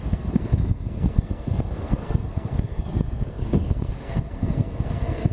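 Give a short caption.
Triumph Tiger 800's three-cylinder engine running as the motorcycle rides through town, with gusty wind noise on the microphone.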